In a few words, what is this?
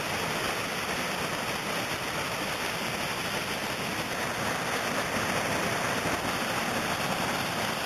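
waterfall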